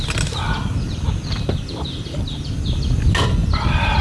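Small birds chirping over and over in short falling notes, with a brief call from a chicken about three and a half seconds in. A single light knock comes just before it.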